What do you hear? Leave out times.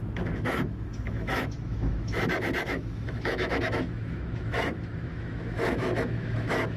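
Flat hand file rasping a motorbike key blank into shape, in a run of short, irregularly spaced strokes, with a low steady hum underneath.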